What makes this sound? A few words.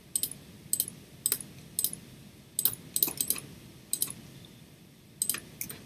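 computer mouse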